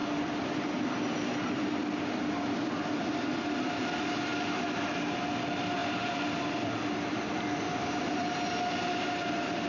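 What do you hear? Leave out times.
DB ICE high-speed train rolling slowly past along the platform: a steady electric hum in a few tones over a continuous rumble of the wheels on the rails.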